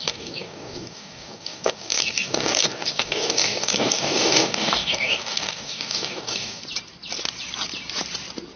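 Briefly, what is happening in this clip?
Rustling and scattered sharp clicks of close handling.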